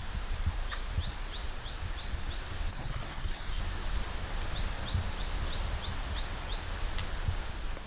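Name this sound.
wind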